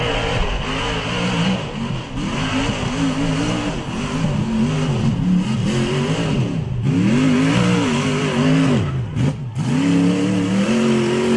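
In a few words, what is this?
buggy engine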